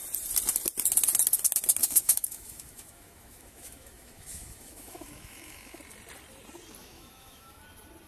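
Domestic teddy high-flyer pigeons: a burst of rapid wing flapping lasting about two seconds near the start, then faint cooing.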